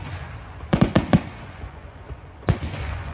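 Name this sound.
fireworks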